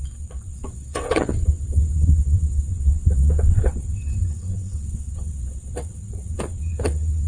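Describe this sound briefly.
Scattered light clicks and knocks from hands working at an ATV's rear hitch, over a steady high insect buzz and a low rumble that swells and fades.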